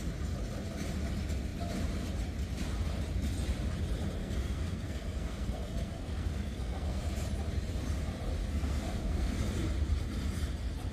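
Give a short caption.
Norfolk Southern manifest freight train's cars rolling steadily past: a continuous low rumble with repeated clicks of steel wheels over the rail joints.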